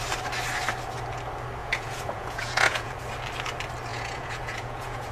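Sticker book pages being flipped and handled: soft paper rustling, with a sharp click about two seconds in and a louder crinkle shortly after.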